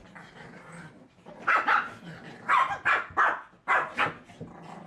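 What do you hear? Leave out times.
Shih Tzus barking in play, in several bursts of quick, sharp barks. A quieter stretch follows, with only an occasional single bark.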